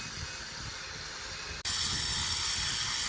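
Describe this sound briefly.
A hydraulic excavator's engine running.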